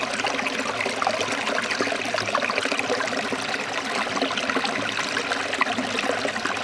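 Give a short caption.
A small stream of water running steadily over rocks, a continuous trickling, splashing flow.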